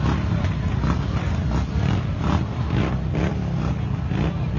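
Street crowd of many voices chattering and calling out, over a steady low rumble.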